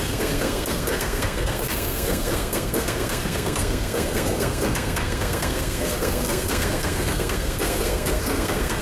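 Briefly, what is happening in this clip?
Long train of empty coal hopper cars rolling past close by: a loud, steady rumble with rapid clatter of the wheels over the rail joints.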